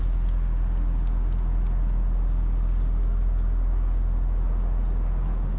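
City street traffic: a steady low engine hum from a vehicle running close by, over a constant wash of road noise.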